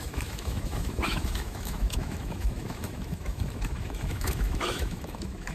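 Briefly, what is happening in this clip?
A herd of goats browsing a pile of cut branches: steady rustling of foliage with many scattered sharp snaps and clicks of twigs being stripped and broken.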